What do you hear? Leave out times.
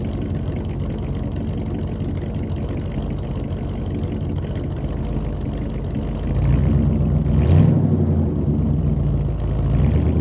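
1986 Chevrolet C-10 pickup's engine idling steadily, still warming up after a cold start.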